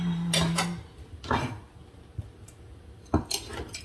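Chef's knife chopping sliced mushrooms on a wooden cutting board: about half a dozen separate knocks of the blade against the board, spaced irregularly.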